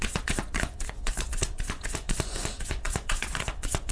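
A deck of tarot cards being shuffled by hand: a quick, uneven run of light card clicks and slaps.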